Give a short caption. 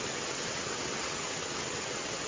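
Waterfall falling into a small plunge pool: a steady, unbroken rush of water that does not change.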